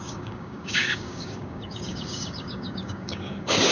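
Birds chirping at dusk, with a quick trill of short high notes about two seconds in. Near the end, a brief loud rush of noise covers everything.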